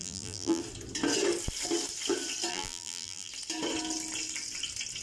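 Whole spices (cinnamon, cardamom, cloves and bay leaf) sizzling in hot ghee and oil in a pot: a steady hiss with a few sharp clicks.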